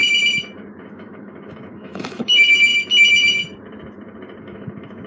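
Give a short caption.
Telephone ringing with a high, bright ring in pairs.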